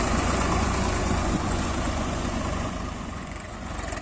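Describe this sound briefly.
Swaraj 744 FE tractor's three-cylinder diesel engine running hard.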